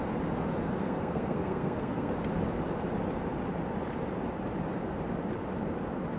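Cabin noise of a 1988 Buick Electra Estate wagon cruising, its V8 engine and the tyres on the road making a steady drone. There is a brief hiss about four seconds in.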